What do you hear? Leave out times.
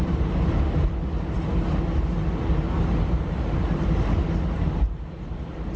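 Cabin noise of an Airbus A319 rolling along the runway after landing: a steady low rumble from the wheels and airframe.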